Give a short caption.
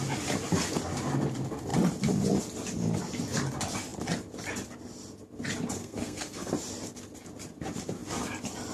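A Vizsla and a corgi puppy play-fighting: irregular scuffling with sharp clicks and knocks, and a few short dog vocal sounds.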